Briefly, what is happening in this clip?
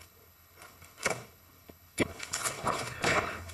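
Paper pages of a thick book being flipped by hand.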